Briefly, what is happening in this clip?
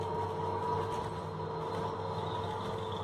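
City bus driving, heard from inside the passenger cabin: steady engine hum with a drivetrain tone that slowly rises and falls.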